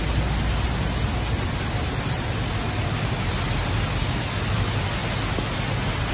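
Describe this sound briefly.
Steady rushing noise of rain-fed waterfalls pouring off sandstone cliffs onto a flooded desert floor, with a deep rumble underneath.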